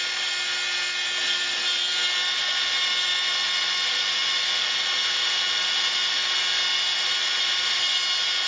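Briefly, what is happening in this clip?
Proxxon mains-powered rotary drill running steadily in a pantograph engraver, its small cutter milling nickel silver sheet.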